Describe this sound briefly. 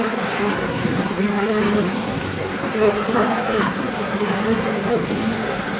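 Bumblebee buzzing steadily.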